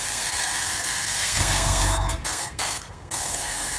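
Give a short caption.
Airbrush spraying thinned paint at about 15 psi.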